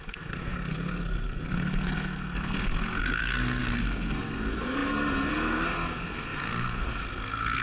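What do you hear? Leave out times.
Dirt bike engine revving up and down over and over as it is ridden, its pitch rising and falling with the throttle and gear changes.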